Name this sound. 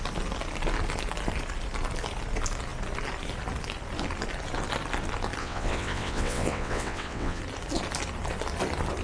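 rain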